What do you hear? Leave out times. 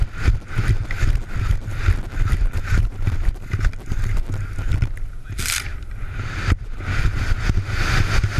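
Skis scraping and chattering over hard mogul snow in rapid, irregular hits, with wind buffeting a camera worn by the skier as a steady low rumble.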